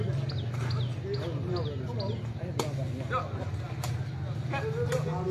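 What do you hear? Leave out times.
Voices of players and onlookers calling out around an outdoor sepak takraw court, with short sharp knocks of the takraw ball being kicked scattered through the rally.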